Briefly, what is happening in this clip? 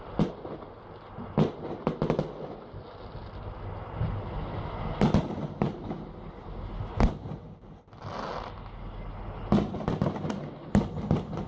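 Fireworks display: aerial shells bursting in a series of sharp bangs at irregular intervals, about a dozen, some coming in quick clusters.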